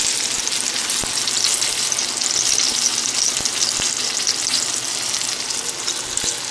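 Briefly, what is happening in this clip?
Chicken fried steak frying in oil in a cast-iron skillet.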